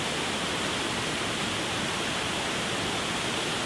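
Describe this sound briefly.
Waterfall pouring into a rocky gorge: a steady, unbroken rushing of falling water.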